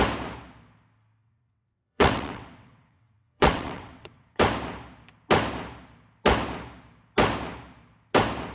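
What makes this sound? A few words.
pistol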